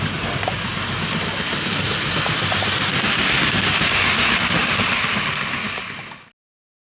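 N gauge model trains running on the track: a steady hissing rattle with many light clicks from the wheels. It grows louder as a train passes close about three and a half seconds in, then fades and stops about a second before the end.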